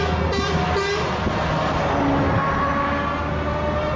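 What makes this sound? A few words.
truck convoy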